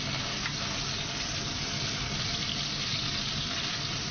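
Chicken wings sizzling steadily in oil in a wok over a gas flame, being turned with a wooden spatula.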